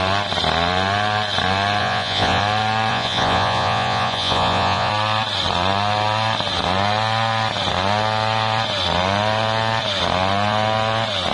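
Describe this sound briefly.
Maestro mini two-stroke chainsaw ripping lengthwise along a coconut trunk under load.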